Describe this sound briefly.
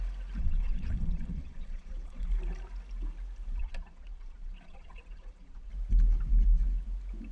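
Water sloshing and gurgling against a bass boat's hull as the boat comes off plane and settles. The sound fades steadily.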